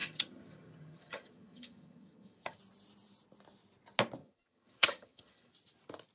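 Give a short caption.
Sharp, irregular clicks and knocks of hard plastic and wood as a homemade gun of wooden stock and PVC pipe is handled and its bolt handle worked. There are about a dozen.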